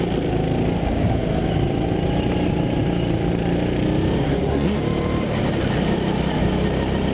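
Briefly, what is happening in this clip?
Go-kart engine heard close up from the kart, running hard on a lap: its pitch climbs as it accelerates out of each corner and drops back as the driver lifts for the next, again and again.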